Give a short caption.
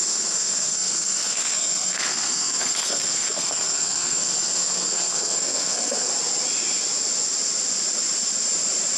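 Steady high-pitched drone of forest insects.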